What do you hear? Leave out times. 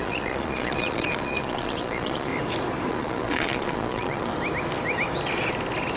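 Countryside ambience: birds chirping on and off over a steady background hiss.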